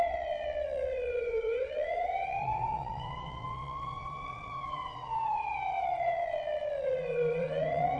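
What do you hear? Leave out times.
Emergency vehicle siren in a slow wail: the pitch rises quickly.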